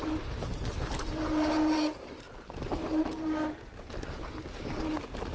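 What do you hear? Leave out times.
Mountain bike descending loose, rocky singletrack at speed: steady wind and tyre rumble.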